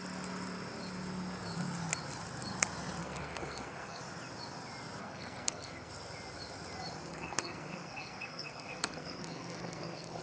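Scissors snipping through mint stems: a series of sharp single clicks, roughly one every second and a half. A faint, regular high chirping runs behind them.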